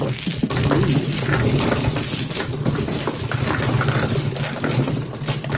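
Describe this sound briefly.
Mahjong tiles clattering on an automatic mahjong table.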